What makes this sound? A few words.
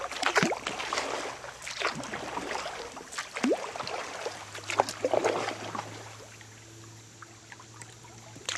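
kayak paddle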